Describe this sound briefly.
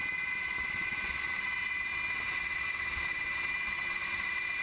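HH-60 Pave Hawk helicopter heard from inside its cabin in flight: a steady high whine over a dense hiss of rotor and engine noise.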